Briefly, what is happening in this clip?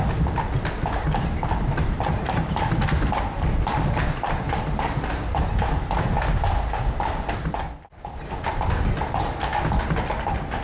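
Horse hooves clip-clopping steadily as a horse-drawn carriage moves along, over a steady low rumble.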